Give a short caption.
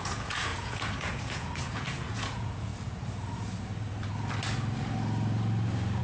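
A German shepherd playing with a plastic toy on a stone-tiled floor.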